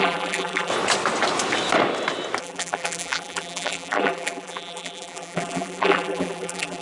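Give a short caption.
Firecrackers and fireworks popping and cracking at irregular intervals.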